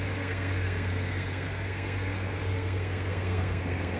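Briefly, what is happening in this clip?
Massey Ferguson MF 385 tractor's four-cylinder diesel engine running steadily under load as it drives a wheat thresher through the PTO shaft, mixed with the thresher's whirring drum and chaff blowing out. A loud, even drone with small rises and dips in load.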